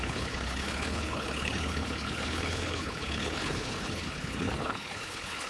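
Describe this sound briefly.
Long-tail boat engine running under way, with the rush of water and wind.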